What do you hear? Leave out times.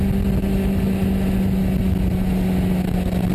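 Motorcycle engine heard from the rider's seat over steady wind noise, its note sinking slowly while cruising.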